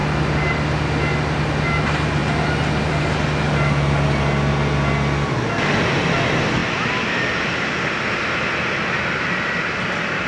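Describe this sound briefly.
Jet engines of a Skymark Airlines Boeing 737-800, its CFM56 turbofans running as it rolls out along the runway and taxis, a steady rush of noise.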